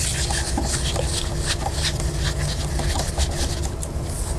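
Phillips screwdriver backing small screws out of a server chassis: a run of small, irregular metal clicks and scrapes over a low steady hum.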